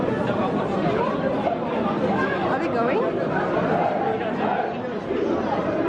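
Crowd chatter: many people talking at once in a large indoor hall, a steady babble of overlapping voices.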